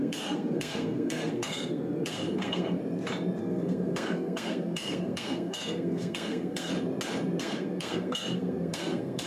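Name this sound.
hammer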